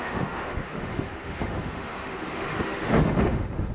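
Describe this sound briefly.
Airbus A320 jet airliner on final approach with landing gear down, its engines making a broad jet rumble that swells and fades unevenly as it draws near.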